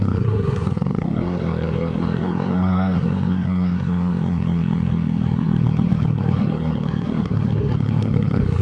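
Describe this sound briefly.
Yamaha motorcycle's engine running under way, heard from the rider's helmet camera, its note shifting a few times with throttle and gears.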